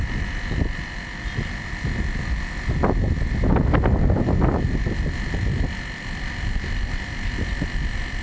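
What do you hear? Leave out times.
Outdoor unit of a 2 PK split air conditioner running.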